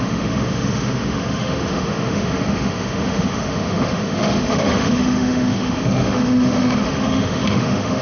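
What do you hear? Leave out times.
Kobelco SK75 mini excavator's diesel engine running steadily with a high whine, while its steel bucket digs into rocky soil with a few sharp clanks and knocks.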